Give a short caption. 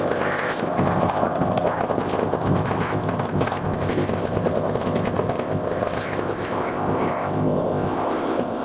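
Skateboard wheels rolling over stone paving slabs, a continuous rumble with scattered clicks.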